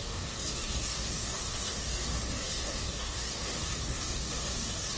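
Chicken pieces coated in guajillo chile sauce frying in fat, a steady sizzle.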